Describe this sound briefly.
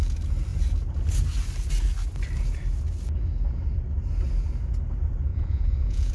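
Strong dust-storm wind buffeting the microphone: a loud low rumble that surges and eases in gusts.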